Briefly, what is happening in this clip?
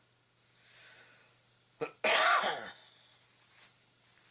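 A man coughing.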